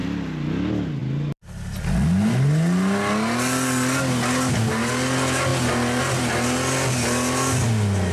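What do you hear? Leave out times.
Side-by-side UTV engine revving up and down again and again as the throttle is worked.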